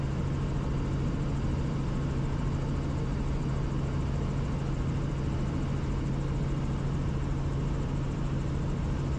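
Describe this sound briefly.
Helicopter in flight: a loud, steady drone of engine and rotor noise with a strong low hum, unchanging throughout.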